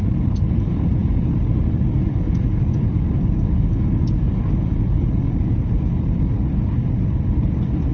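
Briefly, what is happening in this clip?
Steady jet airliner cabin noise: a deep, even rumble of the engines and the airflow over the fuselage, with a faint steady hum above it.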